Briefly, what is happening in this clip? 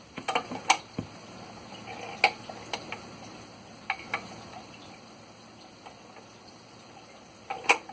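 Garrard 42M record changer running its automatic return cycle after the record ends: scattered faint mechanical clicks and clunks in small clusters as the tonearm lifts and swings back to its rest, over a low steady hiss.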